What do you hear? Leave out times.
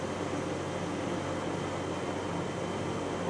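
Steady machine hum, even and unchanging.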